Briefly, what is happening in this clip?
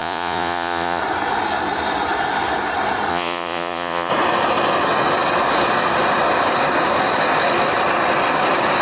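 Handheld butane gas torch burning with a steady hiss.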